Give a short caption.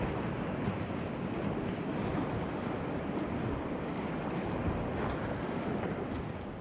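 Whitewater rapids rushing and splashing around a kayak as it runs through, with paddle strokes and waves breaking over the bow and spray hitting the microphone.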